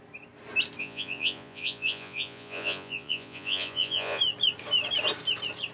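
A small brood of young chicks (buff Orpingtons, an olive egger and prairie bluebell eggers) peeping, in a quick, continuous run of short high cheeps from several birds at once.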